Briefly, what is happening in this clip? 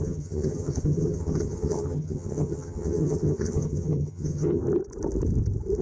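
Muffled, churning water noise from a camera held just under the sea surface, with irregular knocks and splashes against the housing.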